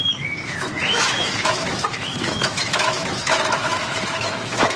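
Small paperback picture books being gathered off a table and pushed into a cloth bag: paper rustling and light clattering knocks, with high whistling chirps in the background.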